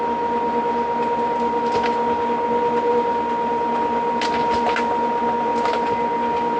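Dry-erase marker squeaking and scratching on a whiteboard in a few short strokes, over a steady hum.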